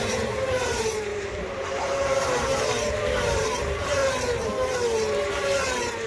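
British Superbike racing motorcycles passing at speed. The engine note slides down in pitch and jumps back up over and over, about once a second, as the bikes change gear.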